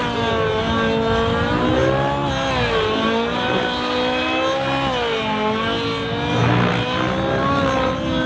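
SAB Goblin 700 nitro RC helicopter's engine and rotor running hard through aerobatic manoeuvres, its pitch rising and falling in repeated swells as the power is pushed.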